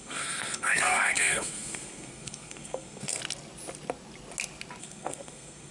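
Close-miked chewing of food, with sharp wet mouth clicks and smacks scattered through. A louder breathy burst comes about a second in.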